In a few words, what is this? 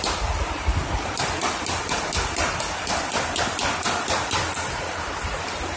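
clicking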